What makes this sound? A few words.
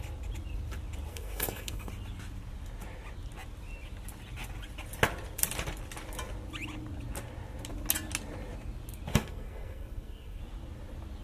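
bicycle wheel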